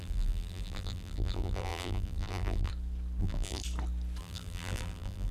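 Close-up chewing and biting of crispy fried food (broiled frozen chicken nuggets and crinkle-cut fries), with irregular crunches, the loudest about one and a half and three and a half seconds in, over a steady low hum.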